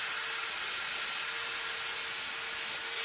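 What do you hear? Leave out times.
Angle grinder with a wire wheel whirring against the rusty steel head of a splitting maul, stripping rust.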